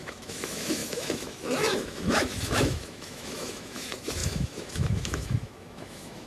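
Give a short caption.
Rubber hand air blower squeezed several times, giving short hissy puffs of air to clear dust off a camera lens UV filter.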